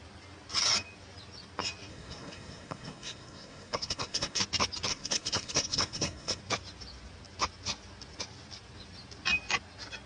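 Cleaver chopping red chillies on a wooden chopping board: a thump about a second in, then a quick run of sharp knife strikes on the wood, about five a second for some three seconds, with a few scattered strikes after.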